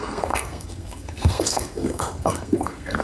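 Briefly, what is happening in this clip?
A French bulldog chewing pieces of broccoli and carrot: faint, irregular crunching and biting sounds, with a few sharper crunches scattered throughout.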